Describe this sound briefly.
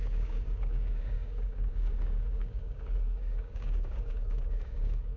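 Bicycle riding a gravel track: steady low wind rumble on the microphone and tyre noise.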